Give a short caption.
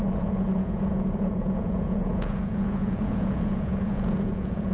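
Steady rush of wind and tyre noise from a road bike rolling on asphalt, picked up by a handlebar-mounted camera, broken into short clips by brief gaps of silence.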